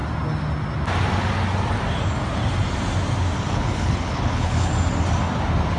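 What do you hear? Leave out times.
Road traffic: cars and trucks running close by with a steady low engine rumble.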